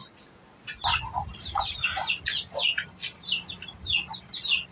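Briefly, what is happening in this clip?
Domestic chickens calling.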